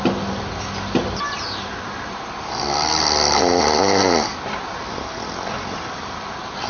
Aytré, France - sieste sous le figuier
boulevard de la mer
16 July